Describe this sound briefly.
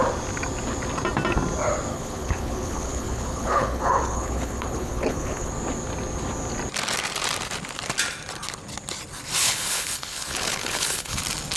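A steady chirping of insects.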